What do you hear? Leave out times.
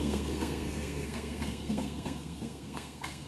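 Passenger train coaches rolling past.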